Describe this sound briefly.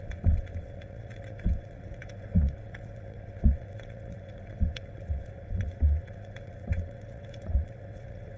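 Underwater sound picked up by a camera in a waterproof housing.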